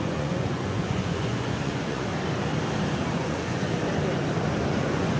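Steady rumbling background noise with no voices; it cuts off suddenly near the end.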